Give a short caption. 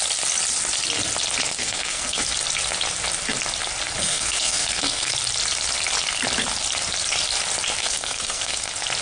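Sliced onions sizzling in hot mustard oil with dried red chillies in a wok: a steady, dense hiss full of fine crackles, the oil just hit by the freshly added onions on a high flame.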